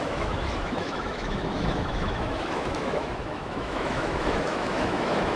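Small waves washing and breaking against jetty rocks, with wind buffeting the microphone.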